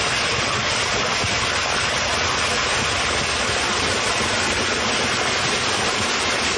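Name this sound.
water jets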